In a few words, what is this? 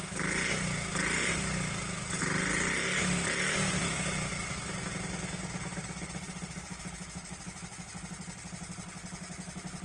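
motorcycle engine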